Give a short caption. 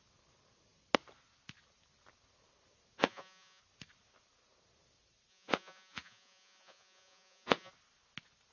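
Consumer firework cake firing aerial shots in sequence.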